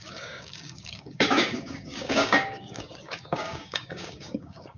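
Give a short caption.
Close-up eating by hand: wet squelches and clicks as fingers mix rice and fish curry on a steel plate, along with chewing.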